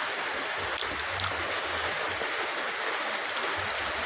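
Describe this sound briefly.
Close-miked mouth sounds of eating saucy masala chicken wings: wet lip smacks, sucking and chewing, heard as scattered sharp clicks over a steady hiss.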